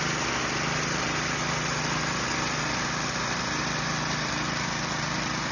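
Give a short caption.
Small petrol engine of a ride-on road-marking machine running steadily while the machine lays paint, growing slightly fainter as it moves away.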